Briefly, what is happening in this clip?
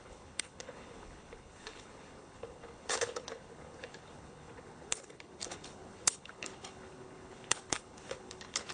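Thin dry spruce twigs being snapped by hand for kindling: a string of sharp, irregular cracks, several at a time.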